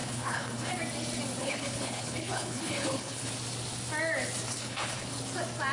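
Spinach wilting in a pan on a gas burner, a faint steady sizzle. Quiet voices sound now and then in the background, and there is a sharp click about four and a half seconds in.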